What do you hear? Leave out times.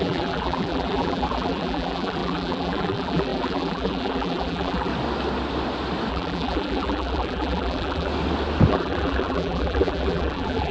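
Shallow river water running steadily, a continuous even rush.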